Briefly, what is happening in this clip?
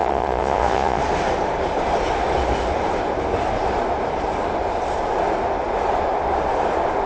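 Passenger train coaches running across a steel truss railway bridge: a steady rumble of wheels on rail with light clatter throughout.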